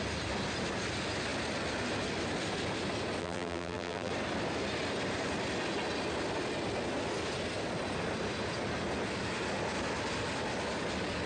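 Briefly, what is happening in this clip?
Freight train tank cars rolling steadily past on the rails at close range, their wheels clacking over the track.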